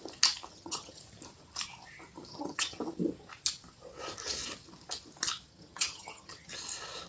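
Close-up eating sounds: chewing with wet mouth smacks and irregular sharp clicks, mixed with the soft squish of fingers working rice into fish curry on the plate.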